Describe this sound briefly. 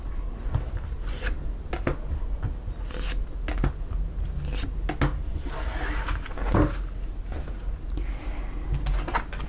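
Tarot cards being shuffled and handled.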